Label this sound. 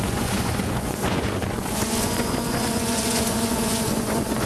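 drone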